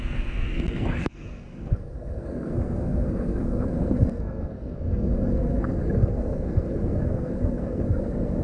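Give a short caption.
Muffled underwater rumble and water noise picked up by a GoPro in its waterproof housing submerged in a marine aquarium tank.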